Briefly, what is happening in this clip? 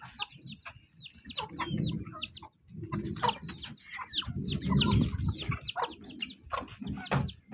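A flock of young chickens peeping and clucking: many short, high calls throughout.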